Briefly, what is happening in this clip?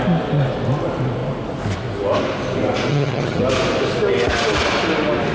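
Men's voices talking indistinctly among a working crew.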